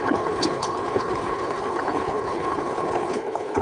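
Light clicks and taps of small parts being handled and fitted onto a bike headlight's housing, over a steady background hum. A thin whine in the hum cuts off about three seconds in.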